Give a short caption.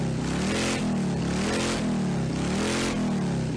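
Harley-Davidson motorcycle engine running steadily.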